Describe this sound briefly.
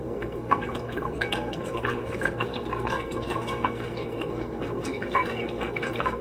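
Heavy syrup draining from a can of fruit cocktail into a glass mason jar, coming out slowly as many small, irregular drips.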